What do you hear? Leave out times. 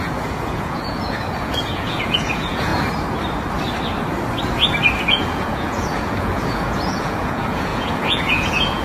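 Small birds chirping in short, scattered bursts over a steady background of outdoor noise.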